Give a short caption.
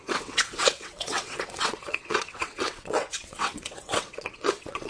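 Close-miked eating: a person biting into and chewing spicy marinated raw crab, a dense run of quick, irregular crunches and wet mouth sounds.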